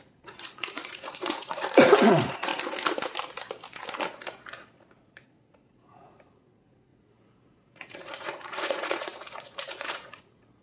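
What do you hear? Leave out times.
Crinkly material being handled, crackling and rustling in three bursts.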